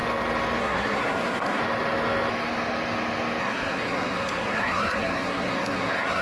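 Multipro MIG-MMA/TIG 160 A-SC MIG welding machine humming steadily while its wire-feed motor drives the 0.8 mm solid wire through the torch liner to the tip, with the trigger held and no arc struck.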